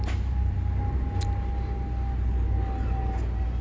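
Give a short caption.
Low, steady rumble of a distant engine passing by, with a thin whine that slowly falls in pitch.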